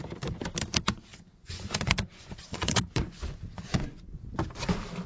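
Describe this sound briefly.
Hard plastic storage boxes knocking and clattering as they are shifted around in a pickup's rear cab.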